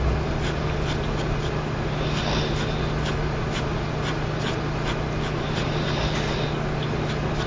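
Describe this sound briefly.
Fine-tip ink pen scratching out quick, short hatching strokes on heavy, grainy-textured drawing paper: faint, rapid scratches and ticks over a steady low hum.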